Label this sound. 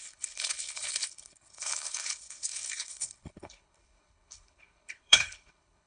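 seaweed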